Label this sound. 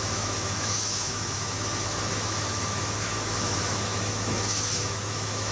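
inkjet printer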